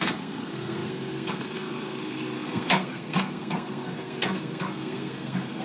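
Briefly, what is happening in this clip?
New Holland B95C backhoe loader's diesel engine running with the hydraulics working the boom and bucket, its hum rising and falling in pitch as the load changes. Occasional sharp knocks.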